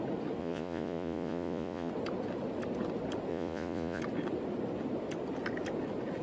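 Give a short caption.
Grilled crab shells being cracked and picked apart by hand, heard as scattered sharp clicks and small cracks over a steady rushing background noise.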